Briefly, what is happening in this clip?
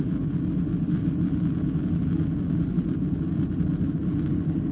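Cabin noise of a Boeing 737 at takeoff thrust: a loud, steady, deep jet roar heard from inside the cabin through the takeoff run and initial climb.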